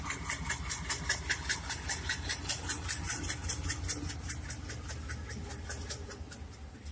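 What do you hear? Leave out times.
ALCO WDM-3A diesel locomotive and its express train passing at speed.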